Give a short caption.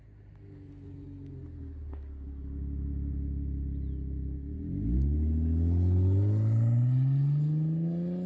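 Chevrolet Camaro 3.6-litre V6 through a Magnaflow Race Series axle-back exhaust: running steadily.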